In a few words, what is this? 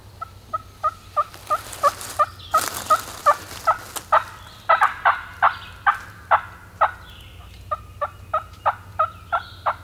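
turkey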